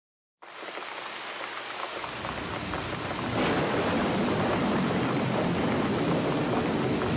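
Steady rain falling, starting suddenly about half a second in and growing heavier, with a brief crack about three and a half seconds in.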